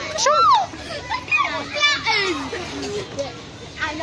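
Young children's voices squealing and calling out in play, with a high rising-and-falling squeal about half a second in.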